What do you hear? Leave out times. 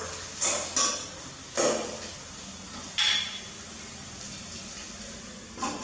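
A metal spoon stirring and scraping inside a stainless steel pot in a run of quick strokes.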